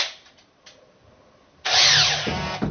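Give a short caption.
Makita cordless drill driving into a driftwood root.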